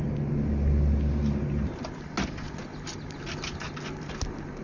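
Steady low motor hum that cuts off abruptly about two seconds in. It is followed by two sharp clicks and light ticking and handling noises as a metal tool works the hook out of a rock bass's mouth.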